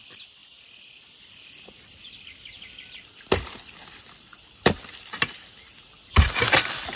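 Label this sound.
hoe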